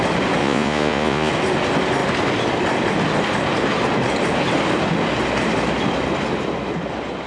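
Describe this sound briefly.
London Underground Metropolitan line trains running on the track.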